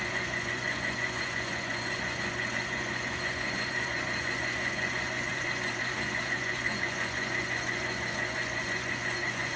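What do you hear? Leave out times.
Logan 10-inch metal lathe running, its spindle turning an aluminium workpiece while a high-speed-steel boring bar takes a finishing pass inside the bore.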